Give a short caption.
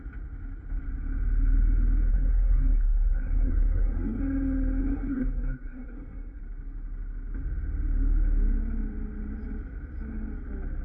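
Quad bike (ATV) engine running under way, its revs rising and falling as it is ridden over a rough, muddy track, with wind rumbling on the microphone.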